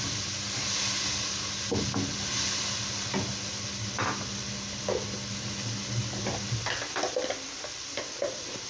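Onion-tomato masala with spices sizzling in a wok as it is fried down (bhuna) with a little water, while a wooden spoon stirs it, giving scattered knocks and scrapes against the pan.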